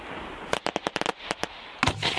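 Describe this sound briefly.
Fireworks display.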